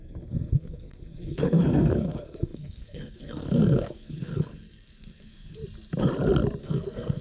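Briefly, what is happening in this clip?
A boat's engine and propeller heard underwater.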